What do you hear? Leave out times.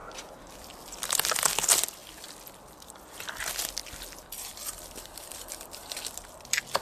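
Whole roast lamb being torn apart by hand and cut with a knife on wooden boards: irregular cracking and crunching of bones and crisp skin.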